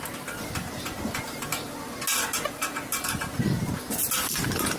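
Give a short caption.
Light metallic clicks and taps as aluminium window-frame profiles and a screwdriver are handled at a corner joint.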